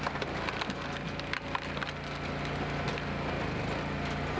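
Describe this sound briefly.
Gas-engine hydraulic log splitter running steadily while rounds are forced through the wedge, the wood cracking and splintering as it splits.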